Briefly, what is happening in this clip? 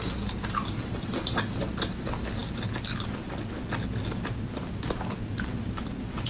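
Mouth sounds of eating raw marinated shrimp: sucking at the shrimp heads and chewing, with many small irregular clicks and crackles from the shells, over a low steady hum.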